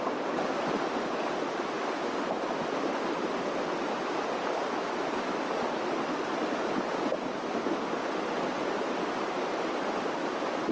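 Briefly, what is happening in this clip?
Steady rushing of running creek water, an even, unbroken wash of noise, with a few faint clicks.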